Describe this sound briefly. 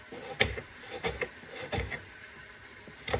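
Kitchen knife slicing an onion on a wooden cutting board.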